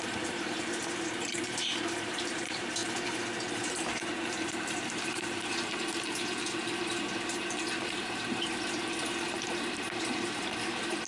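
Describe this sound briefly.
Steady running water with a low pump-like hum.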